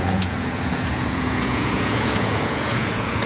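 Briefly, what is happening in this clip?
Busy road traffic heard from a moving vehicle.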